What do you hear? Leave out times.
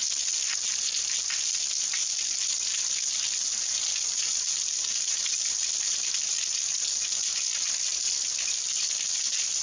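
Rain falling steadily: an even, dense hiss with the fine patter of individual drops.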